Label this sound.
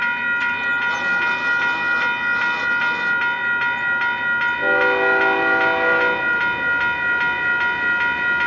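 train horn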